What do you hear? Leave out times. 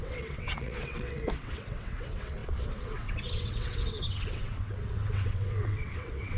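Birdsong from several birds.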